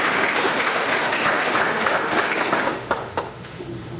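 Audience applauding in a meeting room, the applause dying away about two and a half seconds in to a few last scattered claps.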